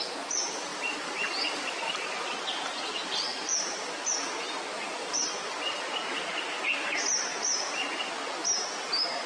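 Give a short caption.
Many short, high, quick bird chirps scattered over a steady background hiss of ambient noise.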